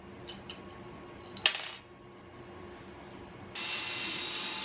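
A sharp clink of metal hardware on a glass tabletop about one and a half seconds in. About four seconds in, a cordless drill starts and runs steadily.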